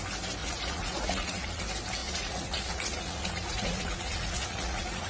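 Thick egg masala gravy bubbling and sizzling in a kadai over a high gas flame, a steady hiss with small pops all through.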